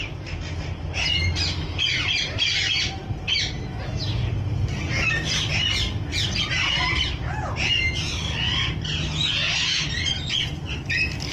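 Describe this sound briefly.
Green-cheeked conures squawking over and over, with short harsh calls overlapping, over a low steady rumble.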